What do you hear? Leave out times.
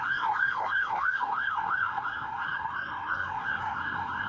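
Police van siren on a fast yelp.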